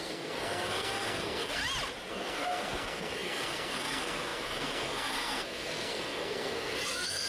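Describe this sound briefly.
Electric motors of RC drift cars whining in repeated throttle blips, each pitch sweeping up, holding briefly and dropping away, with several cars' whines overlapping over a steady hiss.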